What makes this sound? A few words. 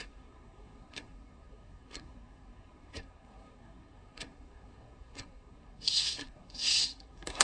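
clock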